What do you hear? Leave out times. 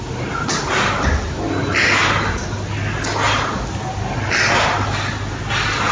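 A man breathing hard in rhythm with shoulder-tap push-ups.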